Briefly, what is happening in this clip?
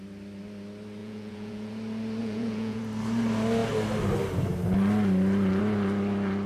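Mitsubishi pickup rally trucks at speed on a dirt stage.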